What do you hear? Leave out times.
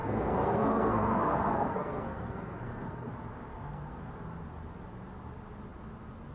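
A motor vehicle passing by.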